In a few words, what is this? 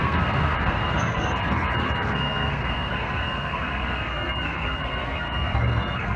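car alarm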